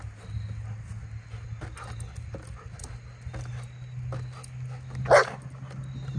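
A goldendoodle gives a single short, loud bark about five and a half seconds in, amid scattered light clicks and rustles as it plays with two foil balloons. A steady low hum runs underneath.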